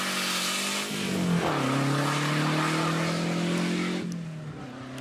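Fiat 127 with a 2.0-litre 16-valve turbo engine launching hard, tyres spinning with a loud hiss as the engine revs up. The pitch drops at a gear change just under one and a half seconds in, climbs again, and drops at a second shift about three and a half seconds in as the car pulls away.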